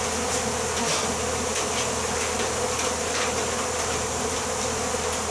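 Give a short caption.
A crowd of honey bees buzzing steadily as they feed on and clean out honeycomb set out in tubs. Scattered sharp clicks run through it.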